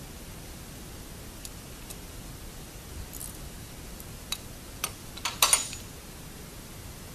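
Small metal parts of a hydraulic floor jack clicking and clinking as a foot and its bolt are worked loose by hand: a few light, scattered clicks, then a quick cluster of louder clinks about two-thirds of the way through.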